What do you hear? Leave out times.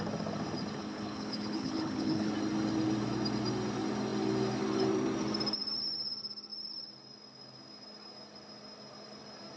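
Metal lathe turning down a steel camshaft, the tool bit cutting with a steady high-pitched squeal over the machine's hum.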